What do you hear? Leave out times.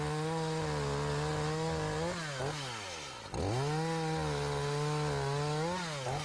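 Small Echo two-stroke chainsaw cutting through birch poles: the engine runs at full throttle through three long cuts, its pitch sagging under load during the last one.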